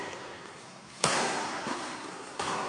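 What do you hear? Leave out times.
Badminton racquets striking a shuttlecock in a fast doubles rally.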